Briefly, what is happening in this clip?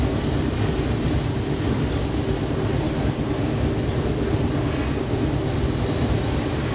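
GE diesel locomotive heard from inside its cab, its engine working under load while climbing a grade, with a deep steady rumble.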